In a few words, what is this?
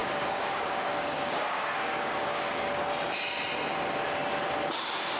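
punching machine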